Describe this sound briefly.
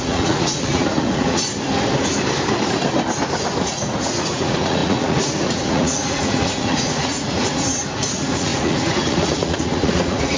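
A freight train of refrigerated boxcars passing close at speed: a loud, steady rumble of steel wheels on rail, with many sharp clicks as the wheels cross the rail joints.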